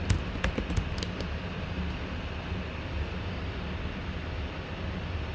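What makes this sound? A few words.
clicks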